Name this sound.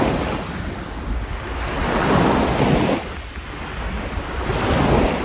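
sea waves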